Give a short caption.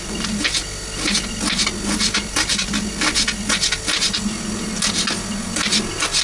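Kitchen knife slicing vegetables on a cutting board.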